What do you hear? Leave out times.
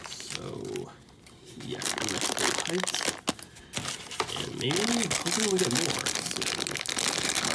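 Shiny plastic blind bag crinkling as it is squeezed and felt between the fingers: a dense run of crackles.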